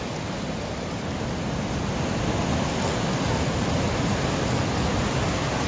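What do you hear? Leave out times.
Heavy sea surf breaking and churning over boulders and a pebble shore.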